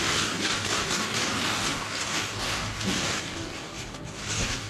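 Paraglider canopy's ripstop nylon rustling and crinkling as it is bunched and folded by hand: a steady run of crackles that dips briefly about four seconds in.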